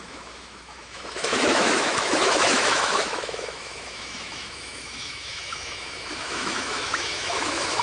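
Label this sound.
night ambience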